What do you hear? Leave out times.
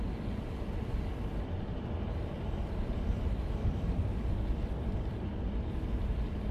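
Car driving on a dirt track, heard from inside the cabin: a steady low rumble of engine and tyres, with a faint engine note drifting up and down.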